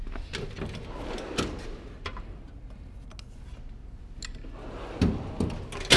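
Air tools being handled in a metal tool-chest drawer: scattered clicks and clanks of metal on metal. Near the end comes a louder, longer sliding sound, like the drawer running shut.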